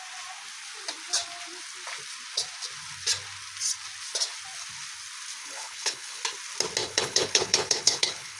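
Chow noodles sizzling in a frying pan while a spatula stirs and scrapes through them, with scattered clinks against the pan. About six and a half seconds in comes a fast run of spatula strikes, around eight a second, for a second and a half.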